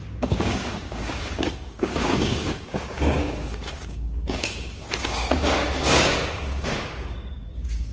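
Rustling of paper wrapping and leaflets, with light knocks and scrapes of a cardboard box being handled as its contents are unpacked.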